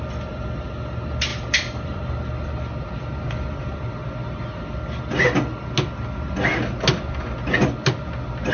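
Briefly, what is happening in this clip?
Automated switch-test rig's actuator probe pressing the buttons of a car climate control panel, making a run of short sharp clicks over a steady machine hum.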